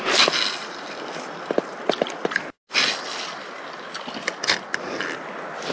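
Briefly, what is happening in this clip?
Spinning rod and reel being cast from the shore: three short swishes from the rod and line, with scattered sharp clicks from the reel.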